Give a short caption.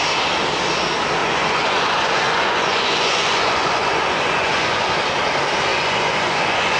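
Boeing 737-800's CFM56-7B jet engines running at low power as the airliner slows after landing and taxis off the runway.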